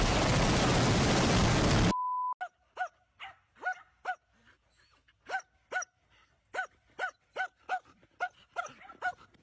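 A loud burst of noise from a wall being blown open in a first-person shooter game, cutting off sharply about one and a half seconds in, followed by a brief steady beep. Then a dog yipping over and over in short yips, one or two a second, coming faster and overlapping near the end.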